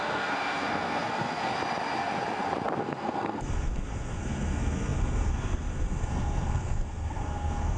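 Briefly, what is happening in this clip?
Houston METRO light-rail tram running past at close range, its drive whining in steady tones.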